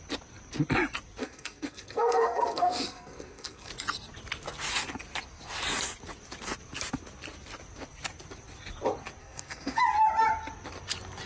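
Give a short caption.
Close-up eating sounds: chewing, smacking and slurping of noodles, with light chopstick clicks. A few short pitched yelps break in.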